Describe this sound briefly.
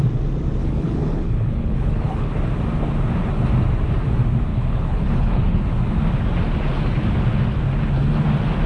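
Toyota Tacoma pickup driving along a gravel track: its engine runs steadily under the rumble and crunch of tyres on loose gravel.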